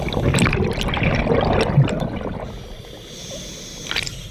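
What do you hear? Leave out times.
Scuba diver breathing through a regulator underwater.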